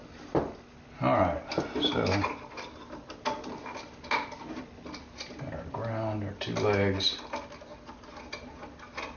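Scattered small metal clicks and clinks as wires with crimped ring terminals are handled and fitted into a steel electrical box. A man's low voice mumbles twice without clear words.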